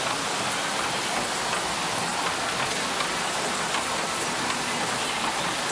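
Steady hiss-like rushing noise of riding a small amusement-park train, even in loudness and without a clear engine or whistle tone.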